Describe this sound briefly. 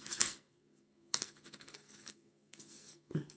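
Metal circular knitting needles clicking and wool rustling in a few short bursts of handling as the last stitch of a knitted cowl is bound off.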